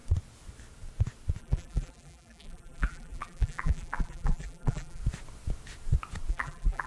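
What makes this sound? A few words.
tapping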